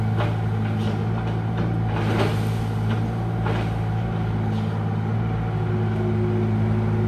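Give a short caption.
Diesel engine of an earth-moving machine running steadily while it prunes trees, with a few sharp knocks and cracks scattered through.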